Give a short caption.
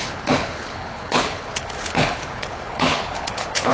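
Gränsfors Bruks Hunter's Axe chopping into a hardwood log.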